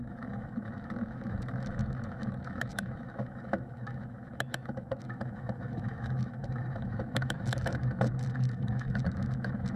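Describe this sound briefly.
Bicycle riding along a packed snow trail: a steady low rolling rumble of the tyres on snow, with irregular sharp clicks and knocks from the bike over bumps.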